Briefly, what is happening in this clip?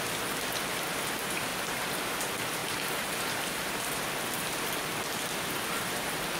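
Steady rain falling, a faint, even hiss with a few louder single drops landing now and then.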